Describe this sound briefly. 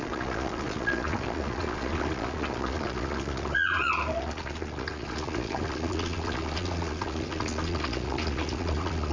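Beef steak in a thick sauce simmering in a frying pan on a gas stove, bubbling steadily.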